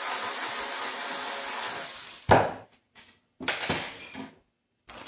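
Cordless drill-driver running steadily for about two and a half seconds, backing out the screws of a grand piano's lid catch, then a single sharp click. A few shorter, quieter noises follow.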